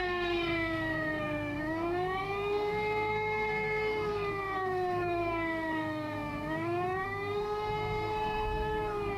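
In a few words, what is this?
siren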